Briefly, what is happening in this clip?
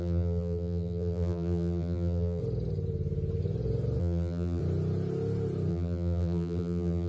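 Mercedes-AMG E450 Coupe engine and exhaust idling.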